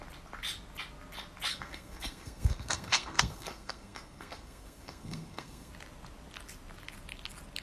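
A cat licking and nibbling at a person's ear close to the microphone: quiet, irregular wet clicks and smacks, with a few louder ones about two to three seconds in.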